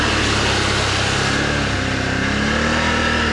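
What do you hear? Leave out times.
Can-Am Renegade XMR 1000 ATV's V-twin engine running under throttle, its pitch rising and falling as it revs.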